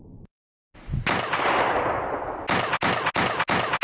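Loud gunfire: a muffled low rumble cuts off about half a second in. A sharp shot follows just after a second, with a long echoing decay. Near the end comes a fast string of sharp bangs, about three a second.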